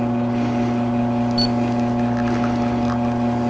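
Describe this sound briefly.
E61-group espresso machine's pump running steadily during a shot extraction, a quiet, even hum.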